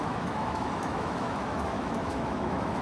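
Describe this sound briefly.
Street traffic noise running steadily.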